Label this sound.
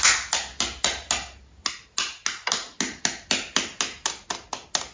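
eggshell cracking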